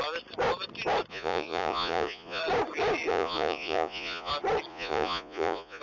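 A dog barking and yelping over and over, about three loud barks a second without a break.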